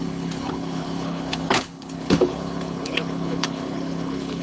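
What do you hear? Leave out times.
Hydraulic rescue tool working on a car door: its power unit hums steadily under many sharp cracks and pops as the door gives way.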